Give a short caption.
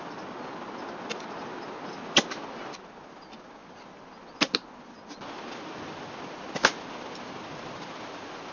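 Arrows shot from a wooden bow.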